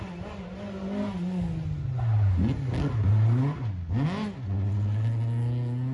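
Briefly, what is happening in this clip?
Classic rally cars at full throttle passing one after another, their engines revving hard. The pitch drops and climbs again repeatedly as the drivers lift off, change gear and accelerate away.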